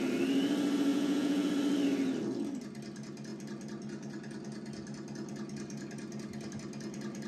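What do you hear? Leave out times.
ESS Dual Plus engine-sound simulator playing a simulated crawler engine through its speaker.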